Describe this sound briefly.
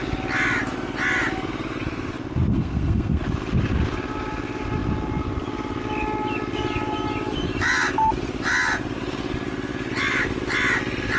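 Crows cawing in runs of three or four short calls, several times over, above a low steady hum with occasional low thuds.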